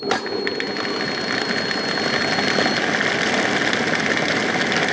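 Food processor attachment on a Kenwood kitchen machine starts with a click and runs steadily, blending minced chicken fillet with egg whites and sour cream into a smooth mousse.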